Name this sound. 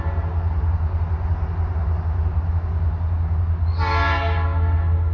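train horn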